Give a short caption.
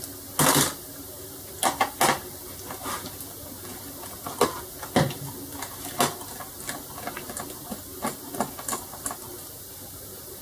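Sharp plastic clicks and snaps as the bottom access cover of a Toshiba Satellite L655 laptop is pried off its case. Fainter taps and handling of the plastic casing follow.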